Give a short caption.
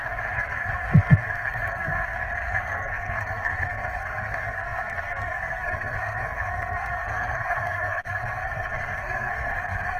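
Underwater recording of a steady engine drone from boat traffic carried through the water, holding an even pitch throughout, over a low rumble of water noise.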